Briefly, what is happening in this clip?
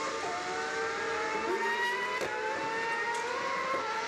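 Formula One car engine sound from a pit stop video, played over a hall's loudspeakers.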